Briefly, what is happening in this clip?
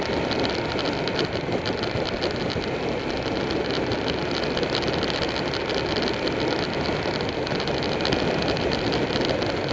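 Buell 1125R's V-twin engine running steadily at road speed, with wind rushing over the onboard microphone.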